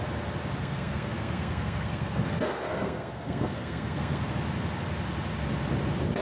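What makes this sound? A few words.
pile driver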